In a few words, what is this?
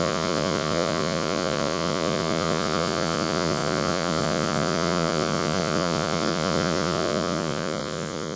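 hair dryer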